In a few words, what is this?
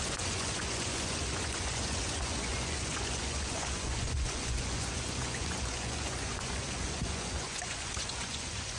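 rain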